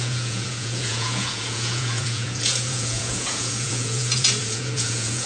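Steady hiss with a low steady hum underneath, and a sharp click about four seconds in.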